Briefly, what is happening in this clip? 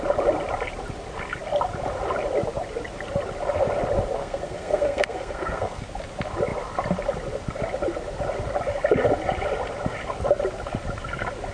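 Muffled underwater sound picked up by a submerged camera.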